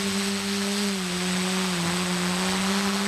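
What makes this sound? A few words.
drone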